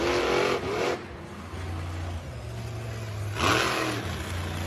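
Monster truck engine revving in bursts, its pitch rising and falling in the first second, again at about three and a half seconds and near the end, with a steady low rumble between.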